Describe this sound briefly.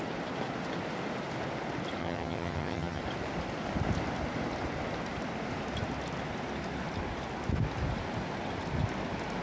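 Light rain falling steadily, a soft even hiss with faint drop ticks.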